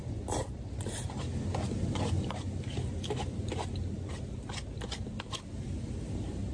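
Close-miked eating of spaghetti: slurping the noodles, then wet chewing with many short sharp mouth clicks. A steady low hum runs underneath.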